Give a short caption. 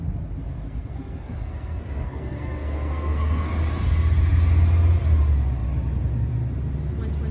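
City bus pulling away from the stop.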